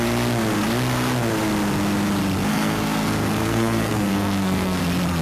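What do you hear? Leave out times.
Small off-road vehicle engine running loud under the rider, its pitch rising and falling again and again as the throttle is opened and eased along the trail.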